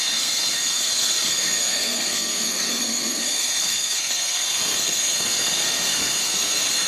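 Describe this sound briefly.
Rig-mounted diamond core drill with a large core bit cutting dry through a wall: a steady high-pitched motor whine over a grinding hiss, held at a constant pitch and level. It runs without the water feed, so the cut throws out dust.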